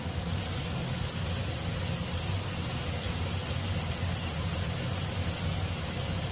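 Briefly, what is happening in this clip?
Marinated beef slices sizzling in butter in a nonstick frying pan, a steady hiss with a steady low hum underneath.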